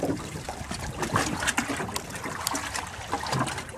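Water sloshing and lapping against a small fishing boat's hull, with scattered light knocks and clicks.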